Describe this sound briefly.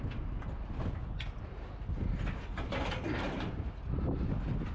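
Scrap metal being unloaded by hand: sheet-metal panels and other pieces clanking and banging against each other and the truck bed as they are pulled out and dropped, a long run of knocks and clatters.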